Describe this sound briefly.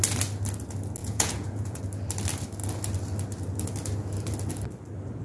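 A woven straw hand fan flapped over glowing charcoal in a grill, making irregular light clicks and taps.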